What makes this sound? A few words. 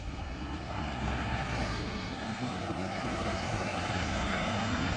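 bus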